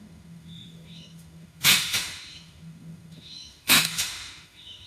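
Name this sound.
gunshot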